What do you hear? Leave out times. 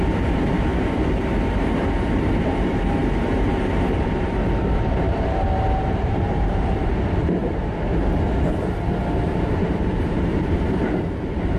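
Mitsubishi GTO-VVVF Keikyu 1500-series electric train running between stations, heard from inside the passenger car: a steady rumble of wheels on rail.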